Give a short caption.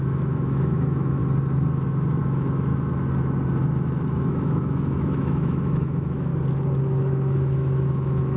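Helicopter engine and rotor running steadily and loudly, heard from aboard, with a strong low hum under it, as the helicopter goes from the pad into flight.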